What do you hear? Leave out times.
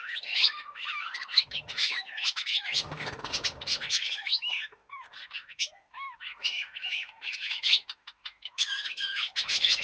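Many birds chattering at once: a dense, unbroken stream of chirps and squawks, with a few brief low rumbles mixed in.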